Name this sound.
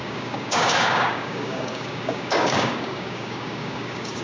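nail gun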